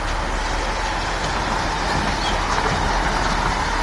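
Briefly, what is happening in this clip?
Diesel dump truck engine running and pulling through shallow river water over rushing water.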